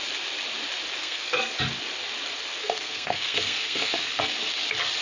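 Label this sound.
frying food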